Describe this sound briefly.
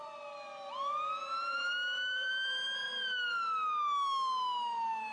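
Fire truck sirens wailing as the trucks drive past.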